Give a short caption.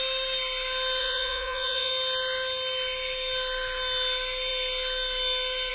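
Handheld portable vacuum cleaner running at full speed with a steady, high motor whine and rushing air, its brush nozzle rubbing over car floor carpet.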